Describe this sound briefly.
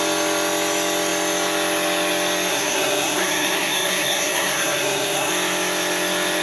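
Air spray gun hissing steadily as it sprays paint, over a steady mechanical hum from the air supply.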